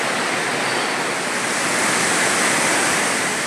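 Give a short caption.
Steady rush of the Cares river flowing over rocks in the gorge.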